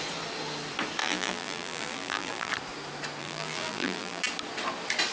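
Irregular light clicks and knocks from handling a small plastic-boxed TV speaker against the television's sheet-metal back panel, about ten in all, with a close pair about a second in and a quick cluster near the end.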